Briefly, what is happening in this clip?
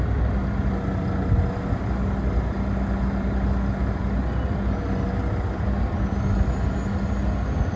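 The MAN TGS 33.440 truck's straight-six diesel running steadily, driving the hydraulic pump for its Palfinger PK 18002-EH knuckle-boom crane as the boom is worked by radio remote.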